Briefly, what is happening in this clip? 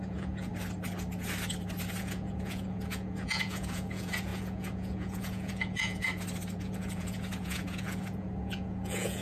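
Metal spoon clinking and scraping against dishes and aluminium foil while eating, a handful of sharp clinks spread through, over a steady low hum.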